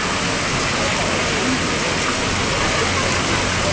Fontaine Place Royale Nantes
(( rénovation de la place Royale terminée ))
Fontaine représentant la Loire Majestueuse entourée de ses 4 confluents. Fontaine réalisée par Daniel Ducommun de Locle, Guillaume Grootaërs et Simon Voruz en 1865.